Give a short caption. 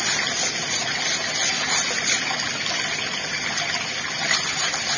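Water running and splashing on a wet concrete floor as an elephant's foot is washed, with louder spells of spattering now and then.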